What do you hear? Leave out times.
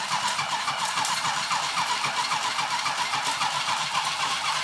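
Handheld mini sewing machine running steadily, its small motor whirring with the rapid clatter of the needle as it stitches Velcro onto bug netting.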